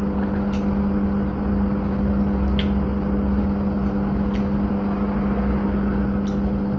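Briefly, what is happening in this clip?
A steady low machine hum, with scattered faint clicks and crunches of someone eating crispy fried chicken skin and rice by hand.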